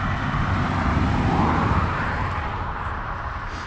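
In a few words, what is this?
car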